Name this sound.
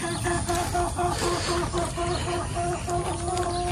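chicken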